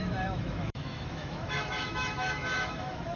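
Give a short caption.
Vehicle horns honking.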